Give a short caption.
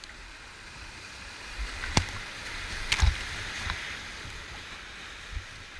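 Whitewater rapids rushing around a kayak, broken by several sharp knocks.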